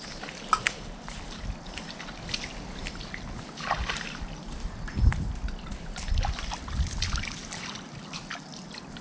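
Bare feet wading through ankle-deep water over mud, with small irregular splashes and trickling water, and a few low thuds in the middle.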